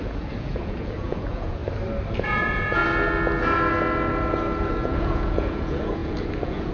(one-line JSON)
{"title": "Aarau, Kirchplatz, Transport, Schweiz - Kirchplatz 2", "date": "2016-06-30 14:13:00", "description": "Preperations on the Kirchplatz for the Maienumzug, something rolling over the cobble stones. The bell tolls a quarter past two", "latitude": "47.39", "longitude": "8.04", "altitude": "381", "timezone": "Europe/Zurich"}